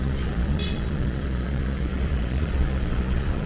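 Steady city street traffic noise, with a short high-pitched horn toot about half a second in.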